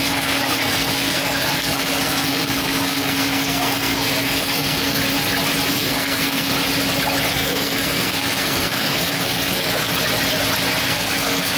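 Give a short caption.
Steady trickling and circulating water of a running saltwater aquarium, with a steady low hum underneath.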